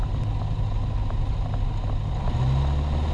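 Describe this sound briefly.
Jodel DR1050 light aircraft's piston engine and propeller running steadily at take-off power, heard from the cockpit through the ground roll and lift-off.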